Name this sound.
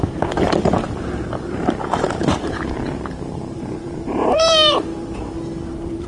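cat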